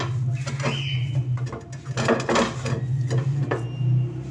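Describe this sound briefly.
Dough being kneaded by hand in a clay bowl: soft squishes and several dull knocks as the dough is pressed and turned against the terracotta, over a steady low hum.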